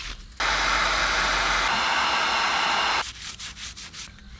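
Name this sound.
heat gun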